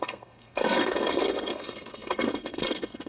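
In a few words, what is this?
garlic peeler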